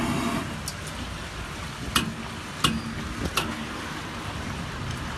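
Metal ladle clinking against a steel wok four or five times, one to two seconds apart, as sweet potato balls are stirred and pressed in it, over a steady background hiss.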